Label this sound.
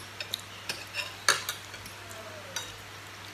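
cutlery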